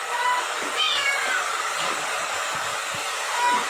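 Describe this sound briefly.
Kitten mewing: a handful of short, high, falling mews spread through, over a steady background hiss.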